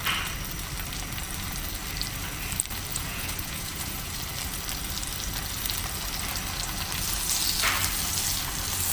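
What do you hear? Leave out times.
Butter sizzling and frying on a hot flat griddle under a paratha, a steady hiss broken by occasional short taps and scrapes.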